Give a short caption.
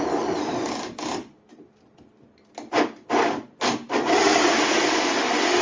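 Cordless drill turning a 6-inch hole saw in reverse against a drywall ceiling, its teeth scraping the soft gypsum to score a starter ring instead of biting in. It goes in stop-start spurts.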